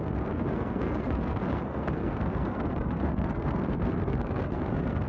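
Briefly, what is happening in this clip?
Wind buffeting the microphone: a loud, steady rush of noise.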